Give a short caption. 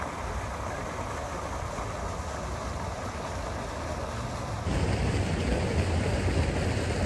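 Fountain jet splashing into its pool.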